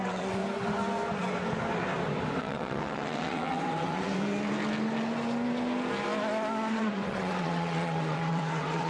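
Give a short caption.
Sports-prototype and GT race cars running past one after another, their engines rising and falling in pitch as they brake and accelerate.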